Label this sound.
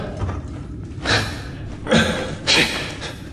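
man grunting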